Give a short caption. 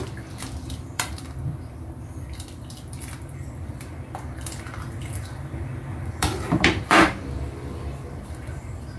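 Metal ladle knocking and clinking against a saucepan and a plastic bowl as egg soup is scooped and poured.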